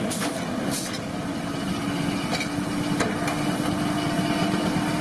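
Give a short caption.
Steam-driven Frick circular sawmill running under load: the head saw cutting a hardwood log as the carriage feeds it, a steady mechanical din with a faint ringing tone from the mill. Two short bursts of hiss come from the air-powered set works and dogs, and a few sharp knocks sound as the log is handled.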